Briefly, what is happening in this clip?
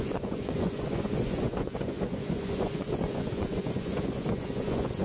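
Speedboat engine running steadily at cruising speed, a constant-pitch drone, with wind buffeting the microphone and water rushing past the hull.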